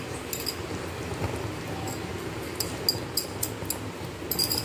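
Egg gravy simmering in a steel pot, bubbling with scattered small pops over a steady low hiss.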